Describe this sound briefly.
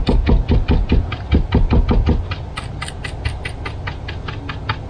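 Stiff paint brush dabbing paint onto a wooden plank.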